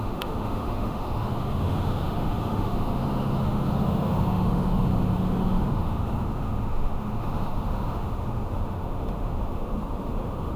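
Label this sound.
bus engine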